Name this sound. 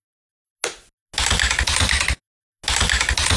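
computer keyboard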